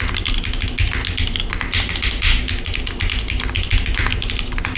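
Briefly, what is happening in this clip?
Typing on a Matrix 8XV 3.0 mechanical keyboard with Cherry Nixie switches (bottom housings lubed), a carbon-fiber full plate, Poron gasket mount and no foam, and GMK keycaps. Fast, continuous keystrokes.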